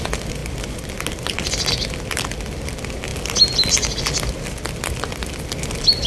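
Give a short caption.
Raindrops dripping and pattering in scattered clicks.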